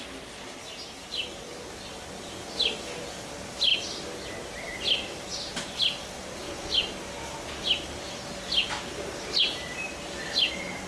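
A bird repeating a short, high, falling chirp about once a second, starting about a second in and growing louder. A faint steady hum runs underneath.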